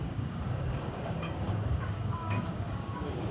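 Galloper carousel turning, a steady low mechanical rumble from the ride running.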